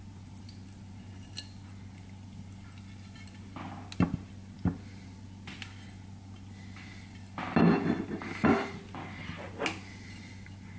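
Ceramic plates handled and set down on a kitchen counter: a couple of light knocks around the middle, then two loud clatters about a second apart and one more knock.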